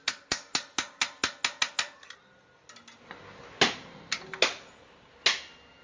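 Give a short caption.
Hammer blows on metal at the bicycle hub, driving a 6000-series ball bearing into the hub shell.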